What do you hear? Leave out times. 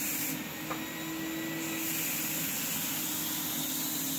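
HVLP turbine paint sprayer running with a steady motor drone.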